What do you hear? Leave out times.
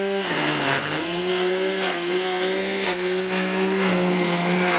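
Tramontina AP1000T corded electric grass trimmer running at full speed, its nylon line cutting grass with a steady motor whine over a hiss of cutting.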